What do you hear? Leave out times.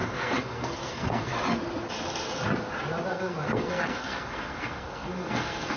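Cleaver chopping raw beef on a wooden cutting board, a few sharp knocks.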